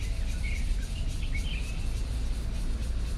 楊梅市富岡里, Taoyuan County - Abandoned factory
in theAbandoned factory, Birdsong sound, Cicadas sound, Traffic Sound, Far from the Trains traveling through